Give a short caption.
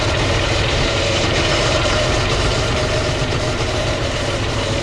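Farm tractor engine running steadily, close by, with its front loader holding a round bale.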